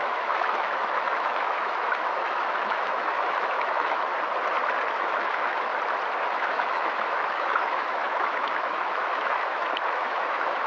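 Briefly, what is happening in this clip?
Shallow, rocky stream flowing over stones in small riffles: a steady rush of running water with many small splashes and trickles scattered through it.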